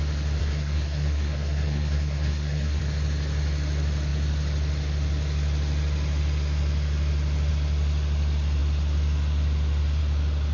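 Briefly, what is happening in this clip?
Diesel engine of a stationary passenger train idling, a steady low hum that does not change through the stop.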